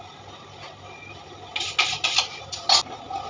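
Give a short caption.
Scattered light knocks and clatter.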